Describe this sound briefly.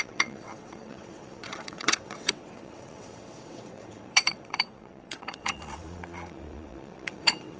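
Tulip-shaped Turkish tea glasses and their saucers clinking and clicking against each other as they are handled and a glass is set on a saucer: scattered sharp clinks in small groups.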